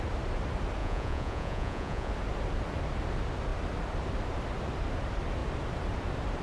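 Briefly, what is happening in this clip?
Waterfall: a steady, even rush of falling water, heaviest in the low end.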